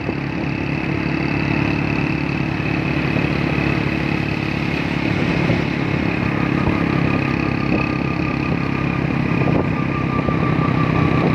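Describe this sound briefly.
Motorcycle engine running steadily while riding along a road.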